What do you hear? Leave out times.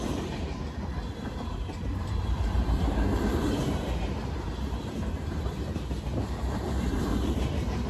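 Freight train cars rolling past close by.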